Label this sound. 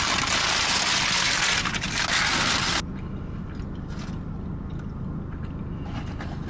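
wrapper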